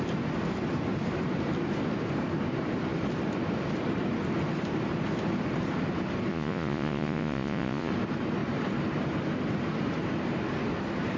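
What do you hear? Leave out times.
Cabin noise of a Boeing 737-800 landing, heard from a window seat over the wing.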